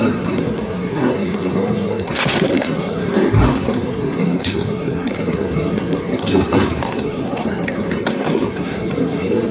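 Chunks of starch crunching as they are chewed and broken apart by hand. A sharp crack about two seconds in is the loudest sound, followed by a few softer cracks.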